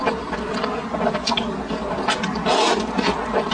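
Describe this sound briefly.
A person slurping instant noodles and chewing them wetly, with many short irregular mouth smacks and clicks, close to a clip-on microphone.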